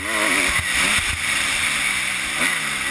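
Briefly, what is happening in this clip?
Kawasaki KX250F's single-cylinder four-stroke engine revving up and falling off over and over as the bike is ridden hard, the pitch climbing and dropping through the gears.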